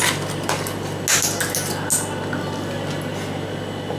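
Small handling clicks and knocks as a pill and a mug are picked up: a handful of short, sharp clicks over the first two seconds, the loudest about a second and a quarter in. After that only a low steady hum remains.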